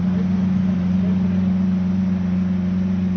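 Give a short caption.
Supercar engine running steadily at low revs.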